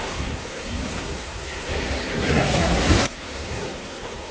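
Sea surf washing and breaking with wind buffeting the microphone, a steady loud rush. About three seconds in it drops abruptly to a quieter wash of wind and water.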